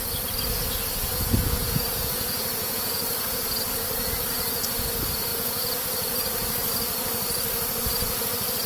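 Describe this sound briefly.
A clustered honey bee swarm buzzing in a steady hum.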